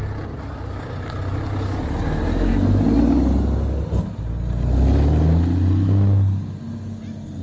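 Diesel engine of a Renault T tractor unit pulling away and passing close by. The engine note grows loud, breaks off briefly about three and a half seconds in, then climbs in pitch again and drops away as the truck drives off.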